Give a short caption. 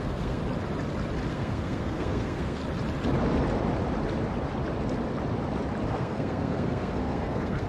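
Shallow forest stream running over rocks.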